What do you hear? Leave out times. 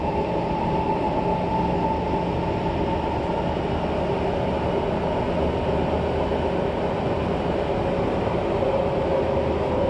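Cabin sound of a C651 metro train accelerating away from a station.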